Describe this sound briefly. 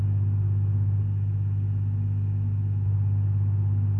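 Steady low hum from a machine or appliance.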